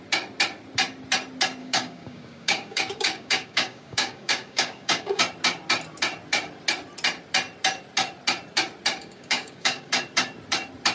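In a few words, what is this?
hammer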